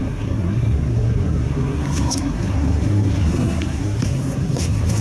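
A steady low rumble with a few faint, short clicks scattered through it, the sharpest about four seconds in.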